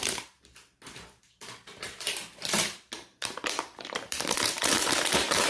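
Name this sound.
sweet wrapper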